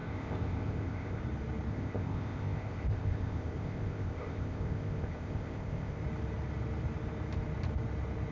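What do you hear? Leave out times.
An engine idling steadily, with a few sharp knocks of a wooden crate being handled on a wooden trailer deck.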